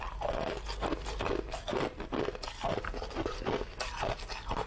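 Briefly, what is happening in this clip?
Hard clear ice being bitten and chewed close to a lapel microphone.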